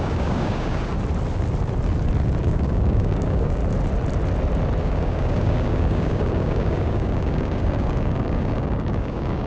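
Delta IV rocket's RS-68 liquid-hydrogen main engine and two solid rocket motors firing at ignition and liftoff, heard close to the pad: a loud, steady rumble, heaviest in the deep bass.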